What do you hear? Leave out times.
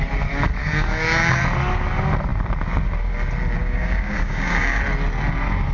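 In-cabin sound of a Pontiac Sunfire enduro race car's engine.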